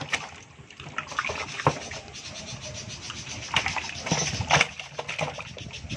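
Live snakehead fish thrashing in a water-filled plastic tub: irregular wet splashes and slaps, with a few sharper knocks at about 1.5, 3.5 and 4.5 seconds in.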